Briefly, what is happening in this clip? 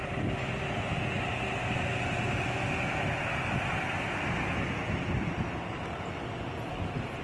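Heavy road vehicles passing, engines and tyres making a steady rumble.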